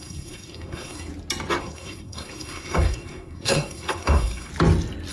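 Pasta in a creamy sauce being stirred and tossed in a frying pan with a metal spoon and fork: irregular clinks and scrapes of the utensils against the pan, starting about one and a half seconds in, over a faint sizzle.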